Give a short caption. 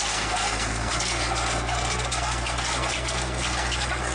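White 4-270 Field Boss articulated four-wheel-drive tractor's diesel engine running steadily under load while pulling a tillage tool.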